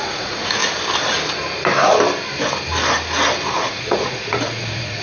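Wooden spatula stirring and scraping a bubbling milk-and-sugar mixture around a non-stick pan, in repeated rubbing strokes with a few light clicks of the spatula against the pan.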